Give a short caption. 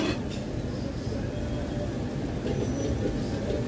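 Steady low rumble of restaurant background noise around a tabletop grill.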